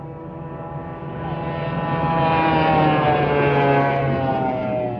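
F1 racing powerboat's engine at full speed passing by: it grows louder, peaks about three seconds in, then fades, its pitch dropping slightly as it goes past.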